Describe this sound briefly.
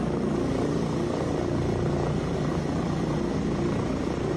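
Air ambulance helicopter hovering low overhead, its rotor beating steadily and loudly throughout.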